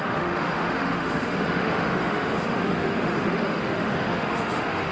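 Jet engines of a Boeing 757-300 running at takeoff power during the takeoff roll: a loud, steady rushing noise.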